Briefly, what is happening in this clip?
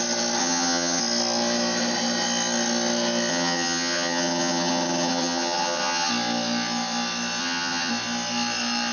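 Kobalt wet tile saw running with its blade cutting through a firebrick: a steady motor hum under a loud grinding hiss.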